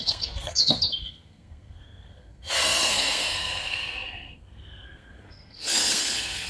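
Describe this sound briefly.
Breaths blown by mouth into the valve of a vinyl inflatable swim ring.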